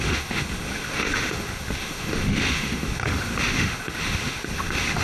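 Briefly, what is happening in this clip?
Kayak paddling.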